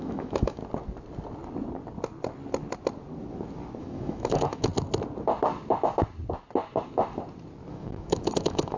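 Paintball markers firing: bursts of quick sharp shots, a single one early on, a loud rapid string about halfway through and another long string near the end.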